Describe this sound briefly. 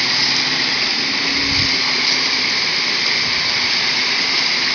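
Water running steadily across a dirt road through a shallow ford, with a loaded Toyota pickup's engine pulling away uphill.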